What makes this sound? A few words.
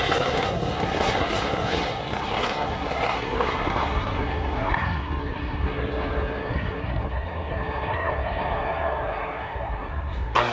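propeller aircraft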